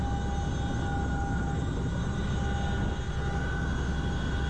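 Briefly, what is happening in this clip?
CH-47F Chinook's tandem rotors and twin turboshaft engines running steadily, heard from inside the cabin: a loud heavy low drone with steady whining tones laid over it.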